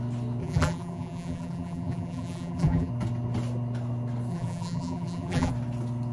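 Steady low electrical hum with a few brief knocks about a second and a half, two and a half, and five seconds in.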